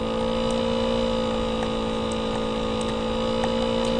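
Steady electrical hum in the recording, several fixed tones at once with no change in pitch, and a few faint ticks.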